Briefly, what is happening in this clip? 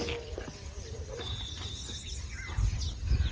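Goats bleating.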